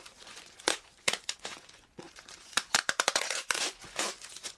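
A mailed parcel's outer wrapping being torn and crumpled by hand. Irregular crinkling and tearing come in uneven bursts, thinner around the middle and denser after about three seconds.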